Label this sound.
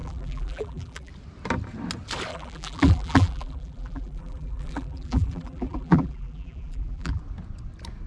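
fish splashing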